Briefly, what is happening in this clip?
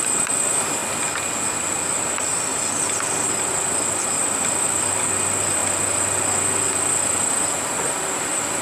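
Steady high-pitched chirring of insects, with a fainter pulsing chirp beneath it and a few sharp clicks scattered through.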